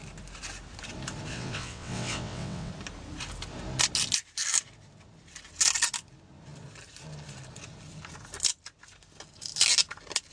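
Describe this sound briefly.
Plastic cling wrap crinkling and tearing in short bursts, several times, as it is peeled off a small moulded paper-and-gauze form.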